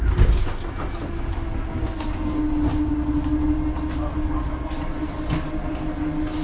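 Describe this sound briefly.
Electric slide-out motor of a Forest River Salem travel trailer running as the rear slide-outs move.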